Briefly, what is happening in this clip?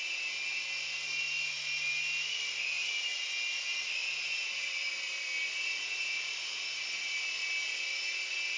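Small electric RC helicopter in flight: a steady high-pitched whine from its electric motor and spinning rotors, the pitch wavering up and down as it manoeuvres.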